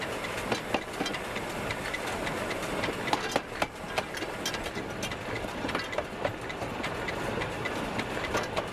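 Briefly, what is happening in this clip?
Steam locomotive running along the track, its driving wheels and rods turning: a steady running rumble and rattle with frequent irregular sharp knocks and clacks from the wheels and running gear.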